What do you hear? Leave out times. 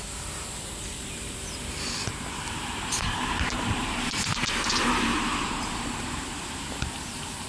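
Irregular footsteps and sharp clicks on a paved walkway.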